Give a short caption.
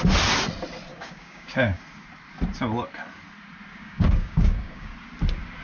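Aluminum Jeep 3.7L cylinder head being hand-lapped face down across 220-grit adhesive sandpaper on a flat bench, resurfacing its gasket face.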